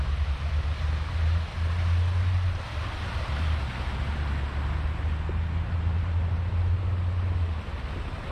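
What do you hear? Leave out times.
Wind buffeting the microphone: a low rumble over a steady rushing noise.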